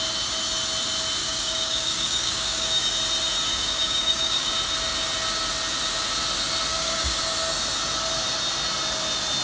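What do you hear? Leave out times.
Boeing 757-200 jet engines at taxi power.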